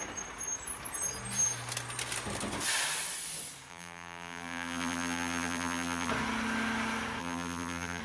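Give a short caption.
Garbage truck running close by.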